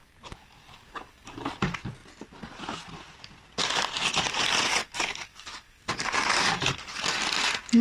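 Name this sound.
cardboard box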